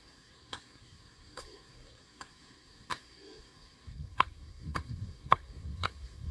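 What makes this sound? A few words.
knocking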